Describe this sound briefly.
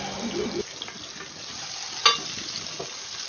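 Chopped onions and green chillies frying quietly in oil in a non-stick kadai, sizzling while a wooden spatula stirs them. A few sharp knocks of spatula and cookware on the pan.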